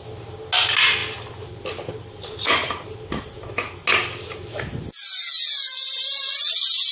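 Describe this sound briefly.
A few knocks and clicks as the metal frame of a kick scooter is handled.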